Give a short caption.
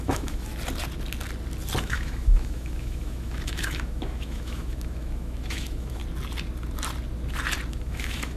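Liquid-starch slime being kneaded and squeezed by hand, giving a string of small sharp pops and crackles as trapped air bursts.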